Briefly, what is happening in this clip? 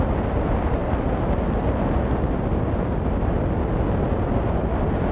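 Steady wind noise rushing over the microphone of a camera mounted on a hang glider's wing in flight, an even rumble heaviest in the low end.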